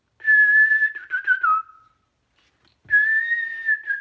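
Two whistled phrases of a tune, each a held high note that dips lower at its end, with a soft bump as the second begins.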